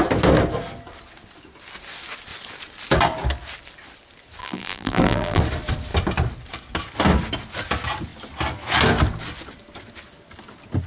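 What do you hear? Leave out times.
Irregular knocks, thuds and short rubbing or scraping sounds, as of objects being handled and set down.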